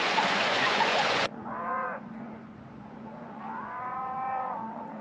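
River Lathkill rushing over stones, cutting off suddenly about one and a half seconds in. Then cattle mooing twice: a short moo, and about two seconds later a longer one, over a faint steady low hum.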